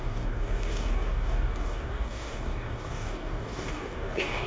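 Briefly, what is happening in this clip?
Fingers mixing and squishing boiled rice with a fried vegetable dish on a plate: faint soft squelching.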